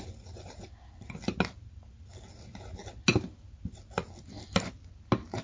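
A clear plastic stirring stick tapping and scraping against the sides of a small clear plastic tub as glue and a pinch of soda are mixed into slime. Irregular light clicks, with a louder tap about three seconds in and another about five seconds in.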